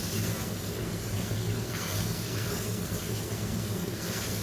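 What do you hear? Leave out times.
Fried chicken pieces sizzling in sauce in a wok while being stirred and turned with a silicone spatula.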